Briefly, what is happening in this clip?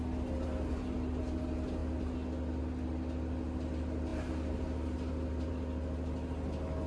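Diesel bus heard from inside the cabin: the 2000 New Flyer D40LF's Cummins ISL inline-six engine and Allison B400R transmission running steadily. There is a deep rumble with a steady hum over it.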